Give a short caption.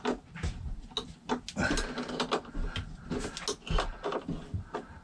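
Spanner tightening the nut on a battery terminal's cable lug: quick runs of small metal clicks and taps.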